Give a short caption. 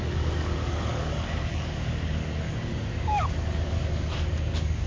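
A steady low rumble.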